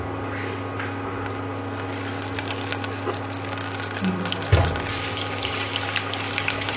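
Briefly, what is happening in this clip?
Steady electrical hum from an induction cooktop.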